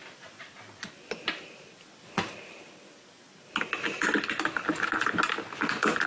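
A few scattered clicks, then from about halfway a dense run of rapid clicking and clattering like fast typing, with a louder clatter near the end.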